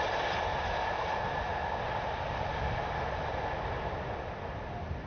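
A freight train of high-sided box wagons rolling past, the wheel noise fading steadily as the last wagons go by and the train draws away.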